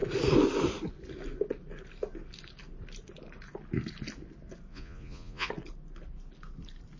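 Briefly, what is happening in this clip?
A person eating japchae glass noodles: slurping the noodles in off chopsticks and chewing with wet mouth clicks.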